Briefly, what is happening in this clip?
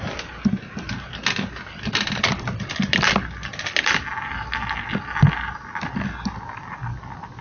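Marbles clicking and clattering through a plastic marble run: irregular sharp clacks throughout, with stretches of denser rattling.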